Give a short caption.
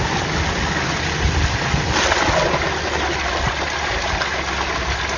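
Tubewell water gushing steadily from an outlet pipe into a concrete tank, splashing as it falls onto a bather's head and into the pool.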